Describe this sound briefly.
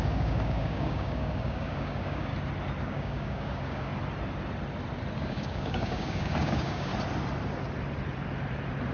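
Union Pacific grain hopper cars rolling past: a steady rumble of steel wheels on the rails.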